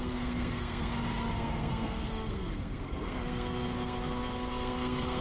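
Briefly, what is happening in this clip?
Sport motorcycle engine running at cruising speed, its pitch drifting slowly up and down, with wind rushing over the microphone.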